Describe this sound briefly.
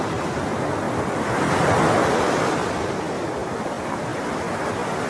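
Wind on the microphone and small waves washing on a lake shore.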